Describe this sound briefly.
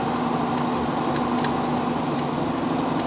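Steady engine drone and road noise of a vehicle driving through a road tunnel, heard from inside the vehicle, with faint light ticks now and then.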